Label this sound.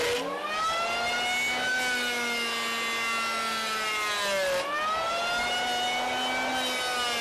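electric plane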